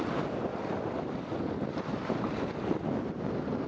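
Strong wind buffeting the microphone as a steady rushing noise, over sea surf washing against the rocky shore.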